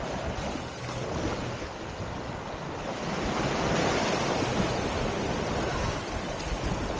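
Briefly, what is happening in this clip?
Small waves washing up on a sandy beach.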